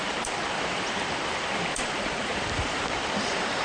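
Steady outdoor background hiss, an even rushing like distant running water, with two brief sharp clicks, one about half a second in and one about two seconds in.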